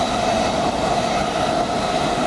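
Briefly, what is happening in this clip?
Unrenovated E231-series electric train braking to a stop at a platform. Its VVVF inverter and traction motors give a steady whine.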